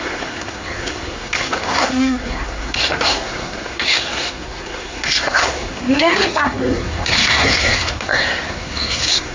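Long metal ladle stirring and scraping biryani rice in a large metal cooking pot, in irregular strokes with a busier, louder run of scrapes from about five to eight seconds in.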